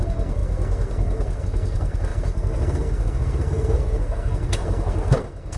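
Polaris side-by-side UTV engine running at low speed, a steady low rumble as it crawls over a rocky trail. A sharp click comes about four and a half seconds in and a heavier knock just after, and then the engine sound briefly drops away.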